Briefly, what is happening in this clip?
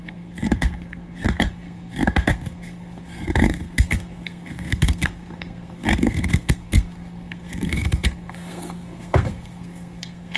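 Mora 106 carving knife slicing shavings off an oak spoon blank.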